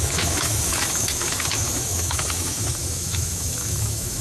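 Scattered light clicks and knocks, about eight, from a truck's steering wheel and adjustable steering column being moved back into position, over a steady low hum.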